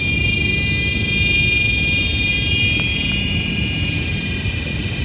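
A chorus of tropical forest insects: a steady, high-pitched whine made of several pitches at once, fading slightly toward the end.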